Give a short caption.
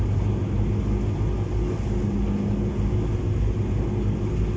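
A ferry's engine running steadily with a low hum, over the rush of water churning in its wake and wind buffeting the microphone.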